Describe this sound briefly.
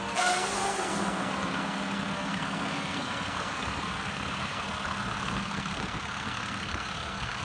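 Diesel engine of a new Pierce aerial ladder fire truck idling steadily.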